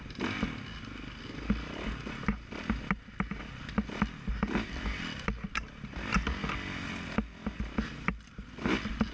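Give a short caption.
On-board sound of a 2015 Yamaha YZ450F's single-cylinder four-stroke engine, revving up and falling back over and over as the bike is ridden slowly along a rough wooded trail. Frequent short knocks and clatter run through it.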